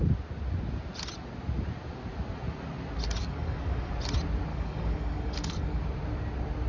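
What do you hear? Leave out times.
Low rumble and steady engine hum of an approaching diesel train, slowly growing louder, with seven sharp camera-shutter clicks at irregular intervals.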